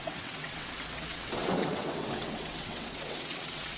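Heavy rain pouring steadily, with a swell of low rolling thunder around the middle.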